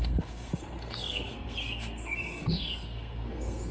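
A songbird singing: clear whistled notes that slide downward, repeated about once a second, one drawn out into a short held whistle. Under it there is a faint low hum and a couple of light knocks.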